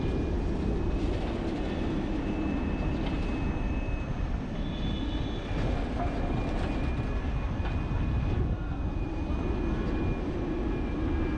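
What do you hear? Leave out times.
Wind rushing and buffeting over the microphone of a moving bicycle, with the steady high whine of an all-electric city bus running alongside.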